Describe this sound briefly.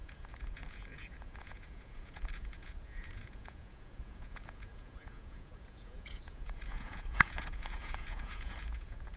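Low wind rumble on the microphone.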